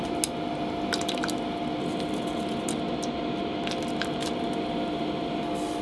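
Steady hum of a kitchen appliance with a faint hiss underneath, and a few light clicks and soft squishy sounds of utensils working in a pot of miso soup.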